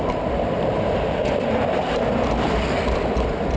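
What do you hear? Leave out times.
Steady rumble of wind and tyre noise from a bicycle rolling over a wet bridge sidewalk, picked up by a handlebar-mounted camera, with traffic running alongside. A few sharp knocks as the bike goes over bumps.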